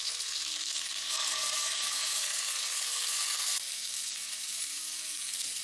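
Chicken and vegetable skewers sizzling in hot butter and olive oil in a frying pan, a steady frying hiss. It gets louder about one and a half seconds in, drops back about three and a half seconds in, and cuts off suddenly near the end.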